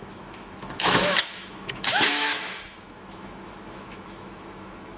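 Power drill-driver driving screws into a TV's plastic back cover, in two bursts: a short one about a second in and a longer one about two seconds in, each with a rising motor whine.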